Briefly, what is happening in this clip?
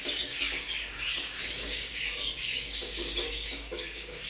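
Many budgerigars chattering together: a dense, continuous twittering of short high chirps and squawks.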